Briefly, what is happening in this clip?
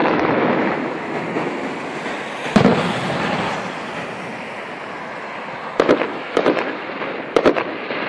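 Aerial fireworks shells bursting with sharp bangs. A dense run of bangs comes first.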